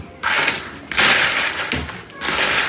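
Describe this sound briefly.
Spoon stirring chocolate-coated cereal in a mixing bowl: about three spells of crunchy rustling and scraping.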